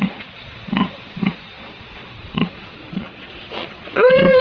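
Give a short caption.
Breeding sows grunting.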